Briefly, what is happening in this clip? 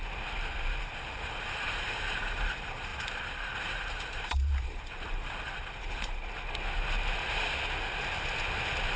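Mountain bike riding down a rough dirt trail, heard from a helmet-mounted camera: wind on the microphone and the rattle of the bike and tyres over the ground.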